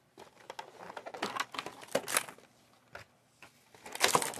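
Foil booster-pack wrappers rustling and crinkling as the packs are handled and lifted out of a plastic box tray, with a scatter of light taps and clicks. The loudest rustling comes near the end.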